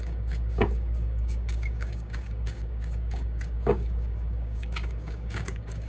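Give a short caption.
Oracle cards being shuffled by hand: a soft flutter of card against card.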